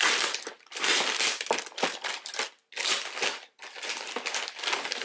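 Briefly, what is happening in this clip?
Grey plastic poly mailer bag crinkling and rustling as it is pulled open and a shoebox is slid out.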